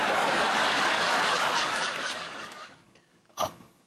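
Sitcom laugh track: a crowd laughing, fading away over about three seconds, with a short burst of sound near the end.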